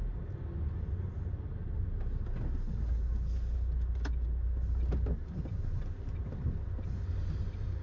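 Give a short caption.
Heavy truck's diesel engine and road rumble heard from inside the cab while driving, a loud, steady low drone that eases down in steps later on as the truck slows.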